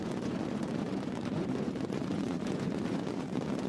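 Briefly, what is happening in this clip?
Wind rushing over the microphone mixed with the steady running of a Buell Ulysses XT's air-cooled V-twin engine while the motorcycle cruises along the road.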